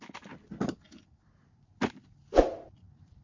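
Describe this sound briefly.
Screwdriver and hand work on a vintage electric motor: scattered clicks, scrapes and metallic knocks of the tool against the motor housing and loose parts.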